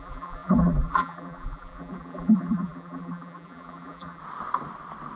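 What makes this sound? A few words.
kayak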